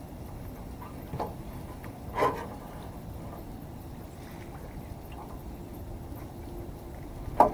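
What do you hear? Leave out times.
Hollow knocks against an aluminum boat hull while a salmon is being netted: a few single knocks.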